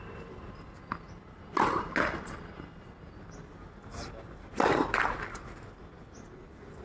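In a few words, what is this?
tennis ball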